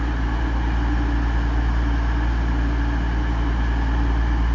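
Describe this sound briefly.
Class 222 Meridian diesel-electric multiple unit standing at the platform with its diesel engines idling: a steady low hum with a few held tones, unchanging throughout.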